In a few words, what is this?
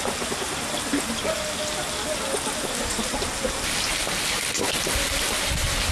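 firewood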